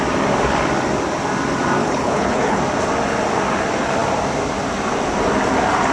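Helicopters hovering at a distance: a steady mechanical drone that swells and eases a little.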